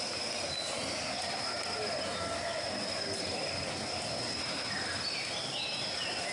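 Steady outdoor background: a constant high-pitched insect drone over a low even hiss, with one faint click about one and a half seconds in.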